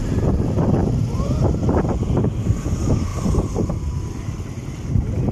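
Road vehicles passing over the bridge: a loud, uneven low rumble of engines and tyres.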